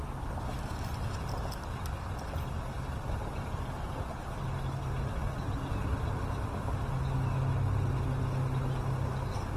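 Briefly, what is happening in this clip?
Low steady outdoor rumble on the water, with a few faint clicks.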